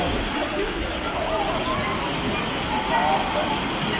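Crowded beach: many people's voices and children calling out, no one voice standing out, over a steady wash of small waves breaking on a pebble shore.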